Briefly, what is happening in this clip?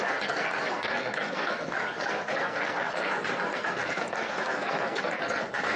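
Audience and council members applauding steadily, many hands clapping together as a standing ovation.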